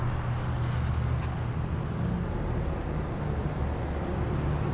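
Steady low rumble of motor vehicle noise, an even engine-like hum underneath outdoor traffic sound.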